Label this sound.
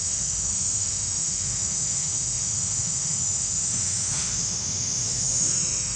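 insects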